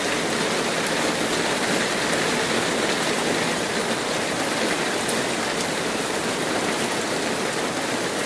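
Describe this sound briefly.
Heavy rain falling steadily: a dense, even hiss of drops on surfaces, with now and then a single sharper drop hit standing out.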